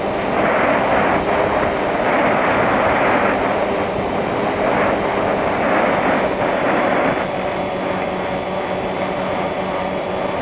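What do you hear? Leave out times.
A small propeller aircraft's motor droning steadily under heavy wind rushing over the microphone, with the wind noise swelling louder several times.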